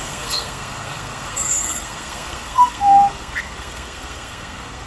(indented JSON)
{
  "title": "Roskildevej, Frederiksberg, Denmark - Zoo birds and cars",
  "date": "2017-03-17 15:55:00",
  "description": "Diverse exotic bird songs recorded from outside the zoo. Passing cars behind the recorder.\nDivers chants d’oiseaux exotiques, capturé de l’extérieur du zoo. Bruit de trafic (rue frequenté, dérrière l’enregistreur)",
  "latitude": "55.67",
  "longitude": "12.52",
  "altitude": "22",
  "timezone": "GMT+1"
}